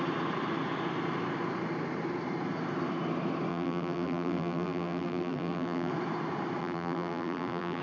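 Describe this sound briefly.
Combine harvester running steadily while its unloading auger pours threshed wheat from the grain tank into a trailer: a dense, even machine drone of engine and working mechanisms.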